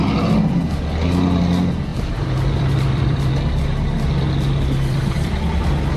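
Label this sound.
car engine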